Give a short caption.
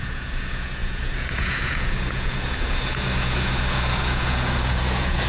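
A tractor-trailer truck passing on the road.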